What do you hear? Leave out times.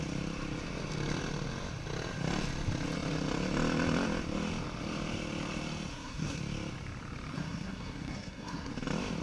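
2008 Yamaha WR250F's single-cylinder four-stroke engine being ridden off-road, its revs rising and falling with the throttle.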